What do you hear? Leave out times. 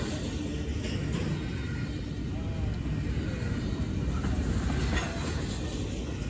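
Double-stack intermodal freight train rolling past at close range: a steady, loud rumble and clatter of steel wheels on the rails, with a few louder clanks from the cars.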